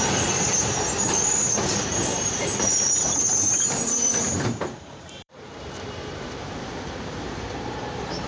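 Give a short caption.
Alexandria tram running close by: steel wheels rumbling and clacking over the rail joints.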